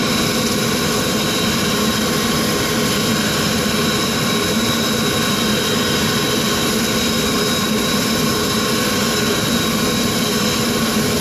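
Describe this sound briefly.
A Saab 340's twin General Electric CT7 turboprop engines running on the ground, a steady propeller drone under several high whining tones.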